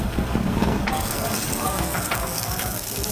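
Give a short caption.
Fried egg on crispy batter sizzling on a hot cast-iron sizzle plate.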